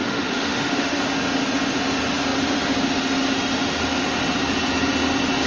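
Steady hum of a powered-up Mori Seiki SL-3H CNC turning center: a constant low tone with an even fan-like hiss.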